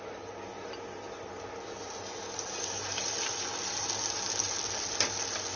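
Hot oil sizzling in a pot as a breadcrumb-coated cheese stick deep-fries. The sizzle grows louder about halfway through, with a few sharp clicks, the loudest about five seconds in.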